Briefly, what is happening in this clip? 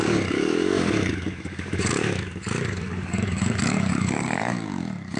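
SSR pit bike's small single-cylinder four-stroke engine revving as the bike pulls away, its pitch rising and dropping back several times in quick succession.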